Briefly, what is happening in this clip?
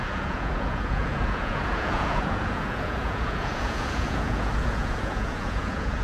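Street traffic: cars driving by.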